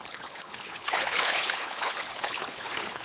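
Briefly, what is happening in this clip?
Sea water splashing and lapping against a kayak's hull.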